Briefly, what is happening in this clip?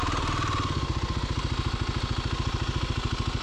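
Motorcycle engine running as the bike is ridden.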